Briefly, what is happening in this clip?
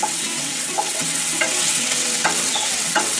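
Chopped onions sizzling in hot sesame oil in a non-stick pan, being sautéed toward translucent. A wooden spatula stirs them.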